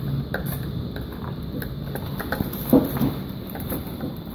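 Wooden stirring stick clicking and tapping against the inside of a small test tube while vinegar and dish soap are mixed: light, irregular ticks. A brief low sound about three seconds in.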